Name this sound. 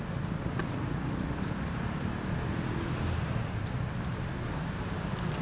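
ambience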